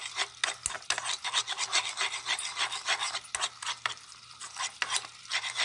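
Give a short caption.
Metal spoon stirring a gritty paste of sugar, turmeric and a little water in a cup, making quick continuous scraping strokes against the cup's sides.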